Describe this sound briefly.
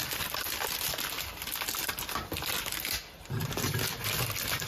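A chef's knife slicing through a seared steak on parchment paper, with repeated cutting strokes, scraping and paper crinkling and many sharp clicks.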